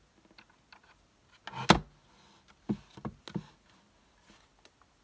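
Hands working on a tabletop: scattered light taps and clicks, one loud knock about two seconds in, then three more knocks in quick succession a second later.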